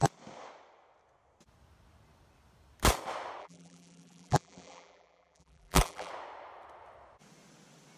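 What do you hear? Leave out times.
A 9mm pistol fired several times at intervals: about four loud shots, each with a fading echo, and shorter sharp cracks between them.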